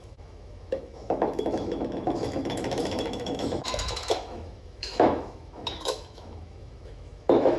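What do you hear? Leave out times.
Kitchen containers being handled and set down on pantry shelves.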